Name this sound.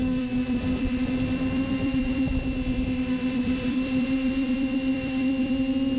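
drone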